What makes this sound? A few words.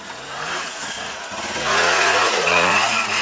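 motorcycle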